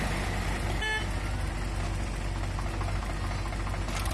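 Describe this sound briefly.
Sonalika DI 47 RX tractor's diesel engine working hard while pulling a fully loaded trolley.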